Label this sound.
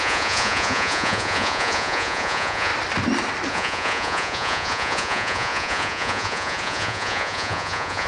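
applause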